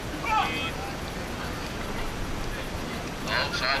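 Raised human voices over a steady outdoor wind-and-water hiss: a short call about half a second in, then several loud shouts near the end.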